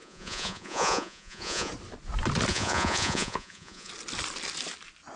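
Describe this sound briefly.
Split firewood knocking and clattering as the pieces are handled at a chopping block.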